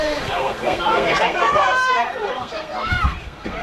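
Several voices shouting and calling over one another, some of them high-pitched and shrill, from spectators and young players at a junior football match. A brief low rumble comes about three seconds in.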